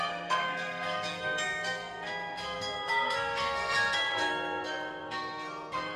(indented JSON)
{
  "title": "Carillon de l'abbatiale de St-Amand-les-Eaux - Abbatiale de St-Amand-les-Eaux",
  "date": "2020-06-10 14:00:00",
  "description": "Abbatiale de St-Amand-les-Eaux\nMaître carillonneur : Charles Dairay",
  "latitude": "50.45",
  "longitude": "3.43",
  "altitude": "19",
  "timezone": "Europe/Paris"
}